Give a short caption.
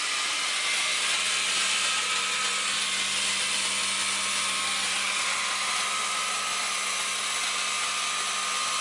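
Band saw cutting through a thin galvanised steel sheet: the blade makes a steady, loud hissing noise through the metal over a low motor hum.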